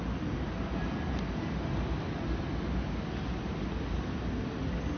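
Steady street traffic noise: a continuous low rumble of motor scooters and cars.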